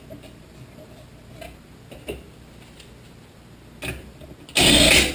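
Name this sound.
cordless drill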